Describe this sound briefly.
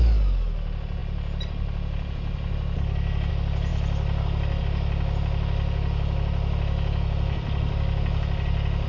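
Kubota BX25D compact tractor's three-cylinder diesel running at working speed, driving a front-mount snowblower that throws snow.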